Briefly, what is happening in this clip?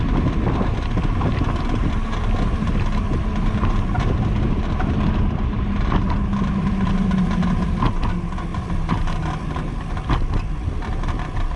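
Wind rumbling on the microphone of a camera mounted on a moving bicycle, with car traffic running nearby.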